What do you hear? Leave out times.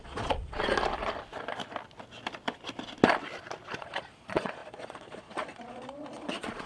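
Hens clucking.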